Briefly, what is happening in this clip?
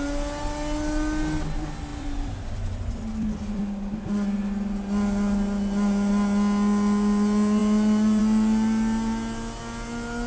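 Rotary-engined race car heard from inside the cabin, running at full throttle.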